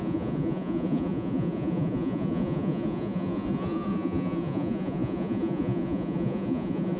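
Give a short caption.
Cabin noise inside a Boeing 737 jet airliner climbing after takeoff: the steady low rumble of the jet engines and air rushing past the fuselage.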